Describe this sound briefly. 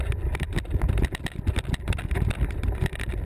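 Wind rumbling on a bike-mounted action camera, with the knobby tyres crunching over the trail and the bike rattling and knocking over bumps.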